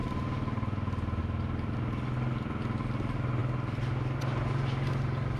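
Small motorcycle engine running steadily at low speed, a continuous low hum with an even pulse.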